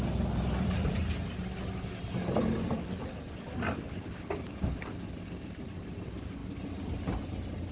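Car engine idling with a steady low hum, with several short knocks and clunks over it.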